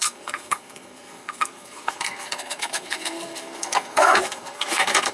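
Handling noise of a flexible plastic exhaust hose and its fitting being connected to a spray booth's exhaust port: scattered clicks and light rustling, with one louder scrape of about half a second a little past two-thirds of the way through.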